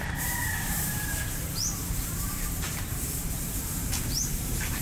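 Outdoor ambience with a steady high hiss and a few short, rising bird chirps, about two seconds in, again past four seconds and once more near the end.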